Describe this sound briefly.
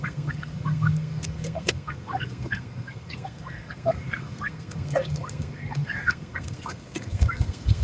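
Grey francolins giving soft, scattered short chirps and clucks while foraging, over a faint steady low hum.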